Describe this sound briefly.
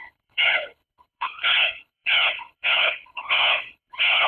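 Alexandrine parakeets calling.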